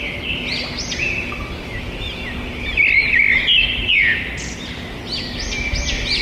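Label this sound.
bird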